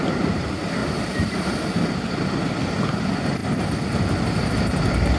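Low rumble of street traffic as an NGT8D low-floor articulated tram pulls away into the distance, with a thin, very high-pitched squeal in short bursts about three and a half to four and a half seconds in.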